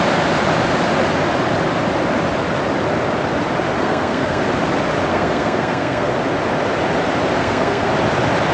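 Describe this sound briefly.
Ocean surf breaking, a steady rushing wash that rises and eases only slightly.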